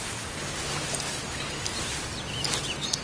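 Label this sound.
bird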